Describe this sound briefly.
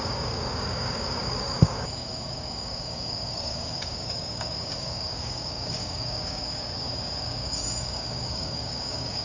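Crickets trilling, a steady high continuous tone throughout.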